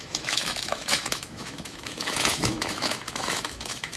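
Foil wrapper of a Topps Holiday baseball card pack crinkling and tearing as it is pulled open by hand, an irregular run of crackles.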